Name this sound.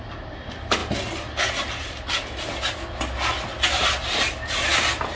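styrofoam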